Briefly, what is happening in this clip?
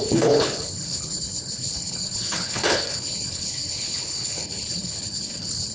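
A steady, high chirring of crickets runs throughout.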